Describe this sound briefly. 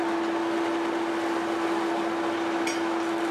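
Fishing-boat machinery running with a steady, even drone: a constant hum holding one pitch with a rushing noise above it, unchanging throughout.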